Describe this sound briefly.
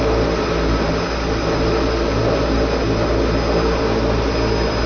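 Pratt & Whitney PT6A turboprop engine of a DHC-6 Twin Otter floatplane starting up, heard from inside the cockpit.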